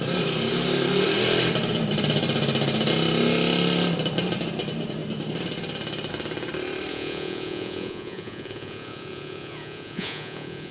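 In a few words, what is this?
motorcycle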